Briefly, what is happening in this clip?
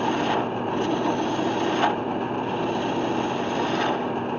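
Wood lathe turning a walnut piece while a gouge cuts into its spinning face: a steady scraping hiss of the tool taking shavings, over a steady low hum.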